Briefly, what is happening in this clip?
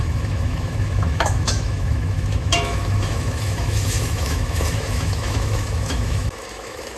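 Beef and seaweed sizzling as they are stir-fried in sesame oil in a stainless steel pot, with a spoon scraping and stirring against the pot.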